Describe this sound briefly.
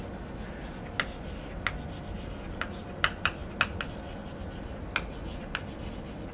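Chalk writing on a chalkboard: a string of short, sharp, irregular taps and light scratches as the letters are formed, over a faint steady room hum.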